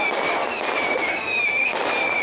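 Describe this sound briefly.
Fireworks going off in the air with repeated sharp bangs and crackles, over the voices of a crowd. A high, wavering whistling tone keeps sounding in broken stretches above them.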